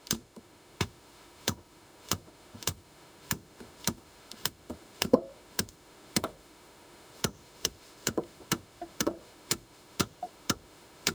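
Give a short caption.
Ontario RTAK II large knife chopping a point onto a thin wooden pole.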